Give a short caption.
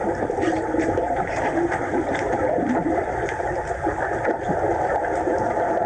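Steady, muffled underwater noise of pool water as heard by a camera submerged on the pool floor, with a few faint clicks.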